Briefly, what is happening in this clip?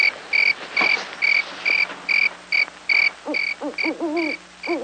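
Night-time soundscape.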